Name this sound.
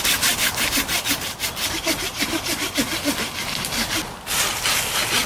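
hand saw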